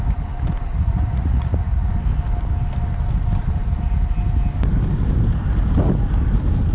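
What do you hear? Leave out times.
Wind buffeting the microphone of a camera mounted on a road bike while riding at speed, a steady low rumble.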